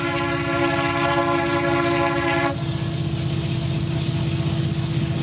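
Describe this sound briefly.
Norfolk Southern diesel freight locomotives blowing their multi-note air horn for the grade crossing.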